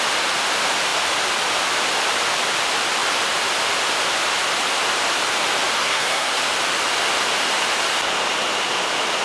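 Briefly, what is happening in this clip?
Steady rush of a mountain stream cascading over rocks.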